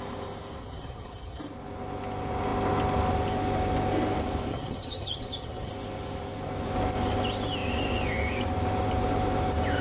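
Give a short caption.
Sieg C3 mini lathe running steadily while a tangential high-speed steel tool, tilted back in its holder for clearance, cuts acrylic. Wavering high-pitched squeals from the cut come and go several times, and the last one falls in pitch.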